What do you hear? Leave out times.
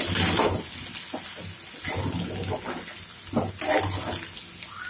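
Metal clanks and knocks as an upturned steel plate used as a lid is handled on a metal wok and a spatula strikes and scrapes the pan.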